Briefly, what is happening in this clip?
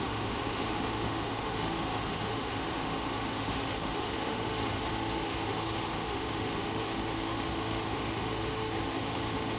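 Coleman CT200U minibike's single-cylinder engine, breathing through a 30 mm PWK carburetor, running steadily.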